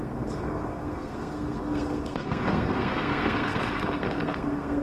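Fireworks over the water: a single sharp bang of a shell bursting about two seconds in, followed by about two seconds of crackling hiss.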